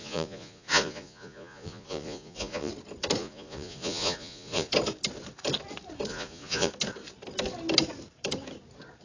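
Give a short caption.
Irregular clicks, clinks and knocks of hand tools and metal parts being handled, from work on a tractor's power-steering cylinder. The sounds come in uneven clusters.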